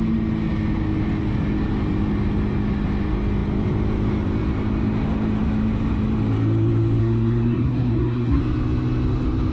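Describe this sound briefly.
Brixton motorcycle engine running under way, its note rising and falling with the throttle.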